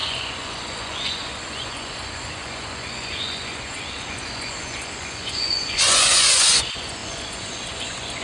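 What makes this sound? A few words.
goose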